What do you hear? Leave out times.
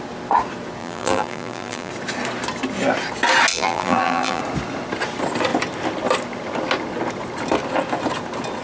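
Irregular clicks, metallic clinks and knocks of hands working inside a steel desktop PC case, handling cables and connectors and lifting out the sheet-metal drive cage.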